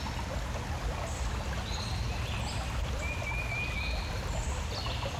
Soundscapes > Nature
r20 babbling brook, birdies, morning dove
Babbling creek in my woods. Birdies chatting. Morning Dove. North Georgia, United States. Spring. Recorded on April 7th, 2025 with iPhone 11, version 16.2 using Voice Memos application. No additional microphones, mufflers, or devices. No modifications or edits. Pure sound. Pure nature.
stream, dove, brids, field-recording, woods, relaxing